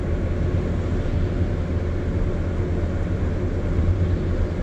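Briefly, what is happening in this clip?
Steady road noise inside a car's cabin at motorway speed: a constant low rumble with an even hiss above it.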